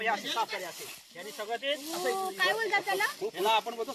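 Men's voices talking, at times over one another.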